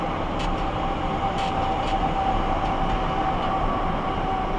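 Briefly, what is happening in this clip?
Steady road and engine noise inside a moving vehicle's cabin at highway speed.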